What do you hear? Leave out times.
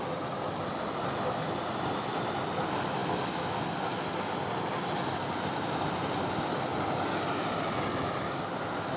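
CLAAS self-propelled maize harvester running under load as its header cuts standing dry maize stalks: a loud, steady mechanical din with a faint high whine that dips briefly now and then.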